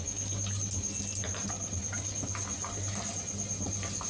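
Cashew nuts frying in hot fat in a pan: a faint, steady sizzle with scattered small crackles and pops.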